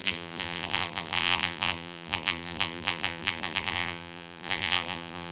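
Quick, irregular plastic clicks and taps in several bunches, from hands handling small plastic parts: a DC barrel connector and a hot glue gun on a plastic ice-box lid.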